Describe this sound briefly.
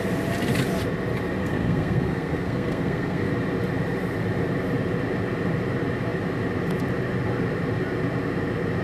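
Steady hum of a PDQ ProTouch Tandem car wash running, its pumps and motors driving the spray and spinning brushes, muffled through the windshield of a waiting car.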